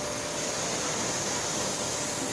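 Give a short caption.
Pressure-washer jet spraying water onto a motorcycle, a steady hiss of spray.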